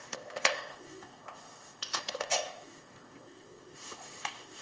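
Brass 7.62×51 mm (.308 Winchester) rifle cartridges clinking and clicking as they are handled and pressed into a rifle magazine. There are several sharp metallic clicks at irregular intervals, with a softer stretch in the middle.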